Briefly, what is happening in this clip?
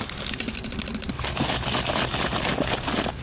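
Crinkling and rustling of a crisp plastic snack bag being handled and opened, in several bursts.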